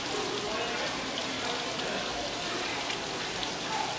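Ornamental fountain running, its thin streams of water splashing steadily into the basin.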